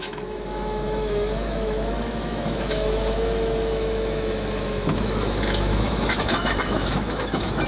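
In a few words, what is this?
excavator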